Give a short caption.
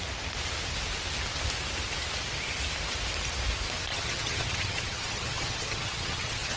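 Rain falling steadily on leaves and grass: an even hiss with scattered sharper drop ticks.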